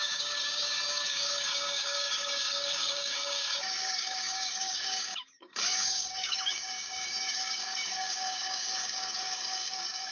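Electric countertop blender motor running steadily with a whine while blending a thin liquid mix. The whine steps up in pitch about three and a half seconds in, and the sound breaks off for a moment a little past halfway, then carries on at the same pitch.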